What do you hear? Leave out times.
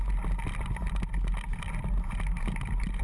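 Tufftrail dog scooter rolling at speed: a loud, steady rumble of wind on the microphone and tyres on the ground, with small knocks and rattles throughout.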